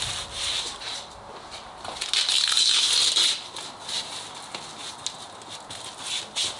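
Velcro strip on a Ford Bronco factory soft top being pulled apart and pressed back together with the stiff fabric rustling, a crackly rasping that grows louder for about a second around three seconds in.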